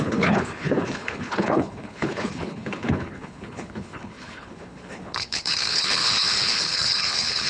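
Scattered light knocks and rustling, as of papers and objects being handled at a desk, then a steady high hiss that starts about halfway through and holds.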